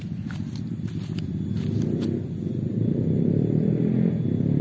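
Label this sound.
engine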